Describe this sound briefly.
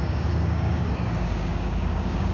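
MAN Lion's City city bus heard from inside while it drives: steady engine and road noise, with scattered light rattles and knocks from the body and fittings.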